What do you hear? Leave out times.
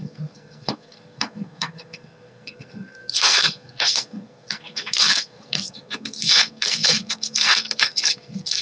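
Backing liners being peeled off strips of double-sided score tape on chipboard: a series of short, sharp peeling rips.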